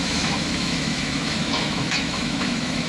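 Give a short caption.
Diesel engines of a KATO hydraulic excavator and a dump truck running steadily, a continuous low rumble, while the excavator loads mud into the truck.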